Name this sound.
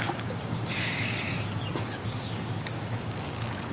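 fish splash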